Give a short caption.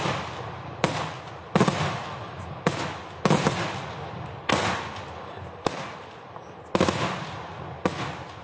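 Daytime fireworks.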